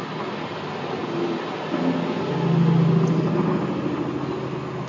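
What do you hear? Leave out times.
Steady engine and tyre drone of a car at highway speed, heard from inside the cabin.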